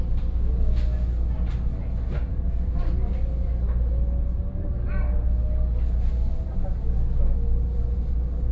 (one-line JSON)
{"title": "Sanyi Township, Taiwan - Local Train", "date": "2013-10-08 10:30:00", "description": "from Tongluo Station to Tai'an Station, Binaural recordings, Zoom H4n+ Soundman OKM II", "latitude": "24.39", "longitude": "120.77", "altitude": "374", "timezone": "Asia/Taipei"}